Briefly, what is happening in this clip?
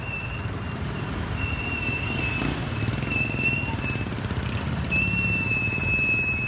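Street traffic.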